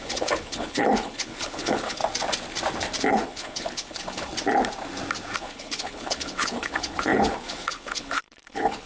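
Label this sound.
pig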